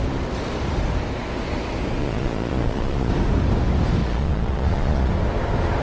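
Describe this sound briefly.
A car driving along.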